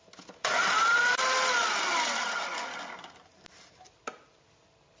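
Electric food processor (chopper) switched on suddenly, its blade chopping onion and green chillies in a short burst. The motor then winds down with a falling whine as it is switched off. A couple of light clicks follow near the end.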